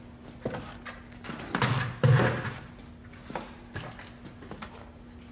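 A few light knocks, then a heavy thump about two seconds in, followed by a few faint clicks, over a steady low hum.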